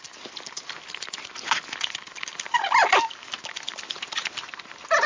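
Eating sounds of chewing, with chopsticks clicking on plastic containers, and a dog whining in short falling whimpers about two and a half seconds in and again near the end.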